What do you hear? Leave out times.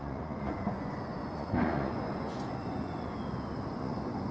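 Škoda low-floor tram rolling on its rails, with a steady running noise.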